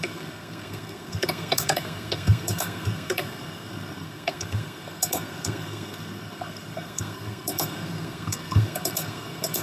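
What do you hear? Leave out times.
Computer keyboard and mouse clicks in irregular clusters, from Blender keyboard shortcuts and mouse selection.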